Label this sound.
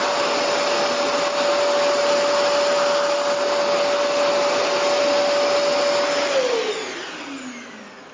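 vacuum cleaner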